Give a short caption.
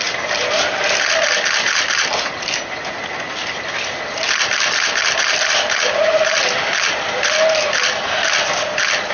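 Kawada HRP-4 humanoid robot's joint motors whining faintly, rising and falling in short swells as its arms move, among repeated bursts of rapid clicking.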